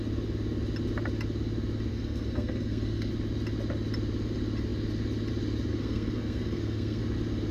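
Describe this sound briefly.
The Caterpillar 3406 diesel of a Peterbilt 359 runs at a steady pull while hauling a 23-tonne steam engine, heard from behind on the load.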